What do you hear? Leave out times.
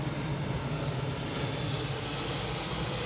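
Lockheed C-5 Galaxy's four turbofan engines passing low overhead on approach: a steady jet roar with a low drone and a high whine on top, growing steadily louder as the aircraft nears.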